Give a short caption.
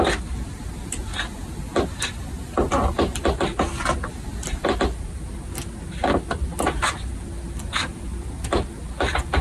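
Paper pages of a large coffee table art book being turned and flicked one after another: irregular soft flips and taps.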